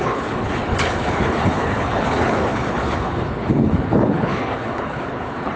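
Double-stack intermodal well cars rolling slowly past on the rails: a steady rumble of wheels on track, with a sharp click about a second in and a few heavier clunks around three and a half seconds in.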